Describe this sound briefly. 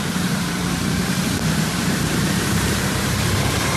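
Scooter engine running steadily while riding, with wind and tyre noise over a wet road.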